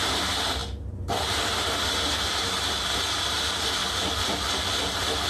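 Compact personal blender motor running, grinding onion, bell pepper and milk into a liquid with a steady high whir. It cuts out briefly about half a second in, then starts again.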